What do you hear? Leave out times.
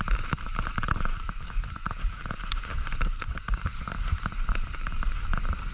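Mountain bike ridden over a rough dirt trail, heard from a camera carried on the ride: wind rumbling on the microphone, a steady whir, and continuous rapid rattling and clicking as the bike and camera jolt over the ground.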